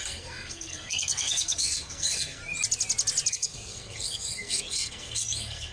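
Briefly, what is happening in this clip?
Caged songbirds singing.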